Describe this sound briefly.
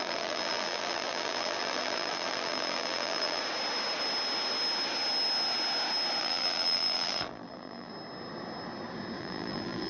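Home-built 200-pound-thrust gas turbine jet engine running on a test stand, with its compressor exducer tip clearance opened up to raise mass flow: a loud steady rush of jet noise with a steady high turbine whine.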